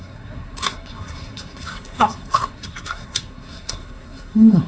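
A person chewing crispy fried chicken bites (dakgangjeong), with a few sharp crunches scattered through quieter chewing. A short hummed vocal sound comes near the end.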